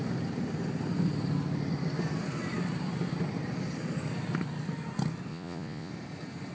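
A procession of motorcycles, largely Harley-Davidson V-twin cruisers and touring bikes, passing one after another at steady cruising speed, their engines running in a continuous low pulsing drone.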